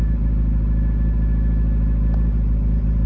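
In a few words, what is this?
car engine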